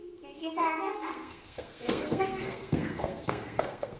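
Young girls' voices with high-pitched vocalizing and no clear words in the first second. This is followed by a noisier stretch of excited voices and sharp taps or claps.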